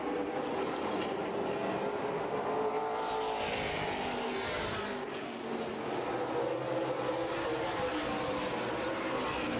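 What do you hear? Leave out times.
A pack of super late model stock cars racing on an oval, their V8 engines running loud and continuous.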